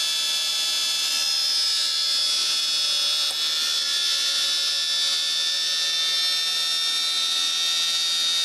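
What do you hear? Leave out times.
Small brushed electric motor running steadily, giving a high-pitched whine with brush buzz, its pitch drifting slightly now and then.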